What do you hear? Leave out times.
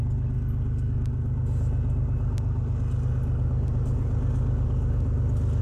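BNSF diesel freight locomotive drawing near and passing with a steady low engine drone. Its train of covered hoppers follows, rolling by with rising wheel clatter and sharp clicks over the rails.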